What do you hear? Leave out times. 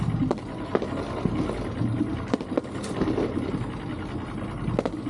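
Outboard motor running at idle with a steady low rumble, under irregular sharp bangs and crackles from distant fireworks bursts.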